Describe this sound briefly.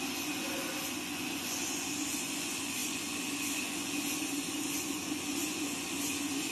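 Horizontal band sawmill running steadily as its band blade cuts lengthwise through a neem log, a constant, unchanging machine noise.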